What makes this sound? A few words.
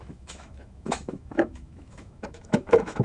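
heat gun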